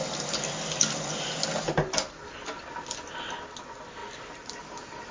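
Tap water running into a stainless steel sink for about two seconds while soapy makeup brushes are rinsed, then shut off with a knock; faint drips and small clicks follow.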